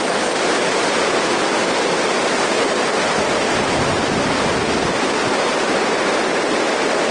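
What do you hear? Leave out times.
Heavy hurricane-driven surf breaking and washing in, a steady rush of noise.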